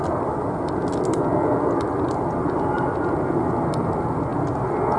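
Airbus A319-112 airliner climbing away after takeoff, its twin CFM56 turbofan engines heard from the ground as a steady, distant jet rumble that swells slightly toward the end.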